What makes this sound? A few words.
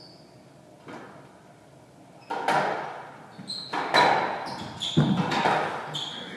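squash ball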